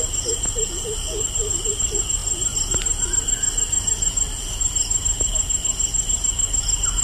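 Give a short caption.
Night chorus of crickets trilling steadily in a high, continuous ring.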